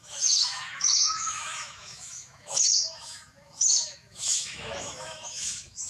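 Birds chirping: a string of short, high calls, one or two a second.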